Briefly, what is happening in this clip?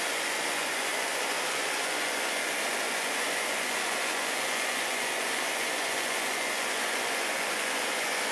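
Jeep 4.0-litre inline-six engine running steadily on a newly fitted crankshaft position sensor, with no misfires counted.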